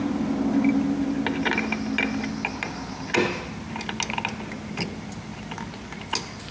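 Light metallic clicks and taps of a GY6 kickstart gear being slid into its case bushing and turned to mesh with the neighbouring gear, with one sharper click about three seconds in.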